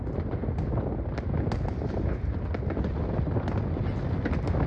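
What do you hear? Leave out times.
Many fireworks and firecrackers going off at once: a dense, unbroken run of bangs, pops and crackles.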